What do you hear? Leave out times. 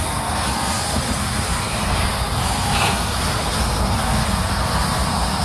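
Steady road traffic noise from passing cars: a continuous low rumble with some hiss.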